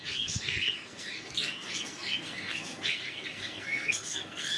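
Caged cockatiels and budgerigars in an aviary chattering, with many short chirps and calls overlapping continuously.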